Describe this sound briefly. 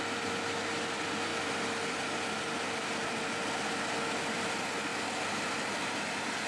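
Heavy-haulage prime movers' diesel engines and their many tyres passing close while hauling an oversize load on multi-axle trailers: loud, steady engine and road noise with a held engine tone.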